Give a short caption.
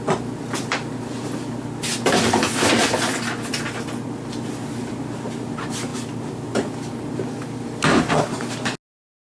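Scattered knocks and clatter of hardware being handled and set down on a tabletop.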